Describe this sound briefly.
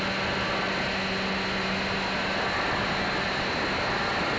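Electric motor and propeller of an AXN Clouds Fly Floater RC plane in flight, heard from a camera on its nose: a steady motor whine under a rushing noise of wind on the microphone.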